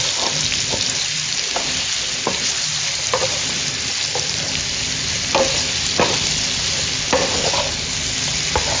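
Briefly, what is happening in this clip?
Ground pork sizzling loudly in hot oil in a wok while being stirred.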